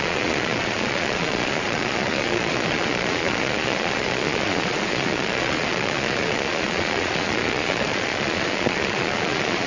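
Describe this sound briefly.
Steady rain falling on garden plants, a constant even hiss. A few brief ticks stand out from it.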